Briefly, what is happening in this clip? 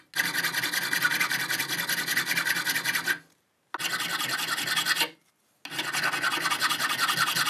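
A flat hand file rasping back and forth over a stainless steel hex nut held in a vise, the strokes running together into a steady scrape, broken several times by sudden cuts to silence.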